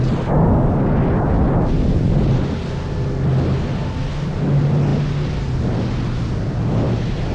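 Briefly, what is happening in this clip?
Kiwikraft 585 HTS boat under way at speed: its outboard motor running as a steady low hum beneath heavy wind buffeting on the microphone and the rush of water off the hull.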